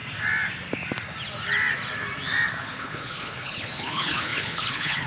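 Birds calling outdoors: three short calls about a second apart, then quick high chirps from small birds near the end.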